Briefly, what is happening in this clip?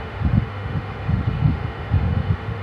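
Uneven low rumble of moving air buffeting the microphone, over a faint steady hum.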